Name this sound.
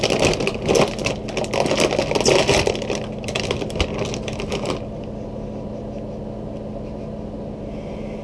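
chip bag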